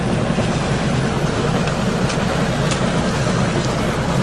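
An engine running steadily at an even speed, a constant low rumble with a few faint clicks over it.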